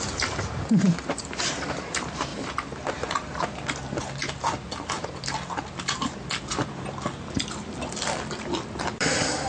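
Close-miked eating: irregular crisp crunching and crackling of deep-fried crispy pata pork skin, with chewing and mouth sounds. A brief low hum comes about half a second in.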